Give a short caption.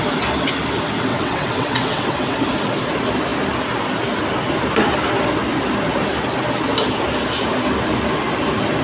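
Marinated seer fish (vanjaram) pieces sizzling in shallow oil on a dosa tawa, with a few sharp taps and clicks on the pan as more pieces are laid down.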